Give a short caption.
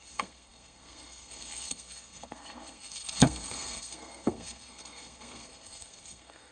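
VVT oil control solenoid clicking on the bench as 12-volt power is put to it and taken off.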